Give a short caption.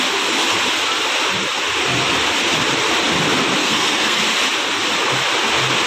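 Big sea waves surging and churning around the wooden piles beneath a stilt boardwalk: a steady loud wash of surf that swells and eases irregularly.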